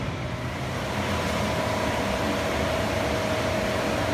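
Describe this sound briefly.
Steady low hum and rush of air from a paint booth's ventilation fans.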